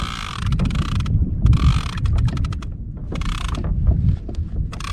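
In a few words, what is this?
fishing reel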